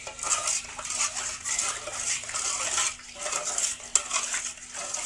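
A spoon stirring a thin liquid batter of coconut milk, sugar, salt and egg in a metal pot, scraping and sloshing in steady repeated strokes as it is mixed until smooth.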